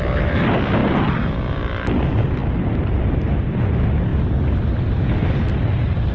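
Heavy wind buffeting on an action camera's microphone as a bicycle speeds downhill, a dense low rumble throughout. A brief whine falls in pitch about a second in.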